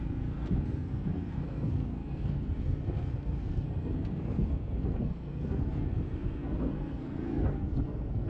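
Outboard boat motor running, with wind buffeting the microphone and water sloshing against the hull.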